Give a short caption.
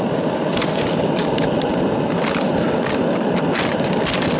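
Campfire crackling, with scattered sharp pops over a steady rushing noise.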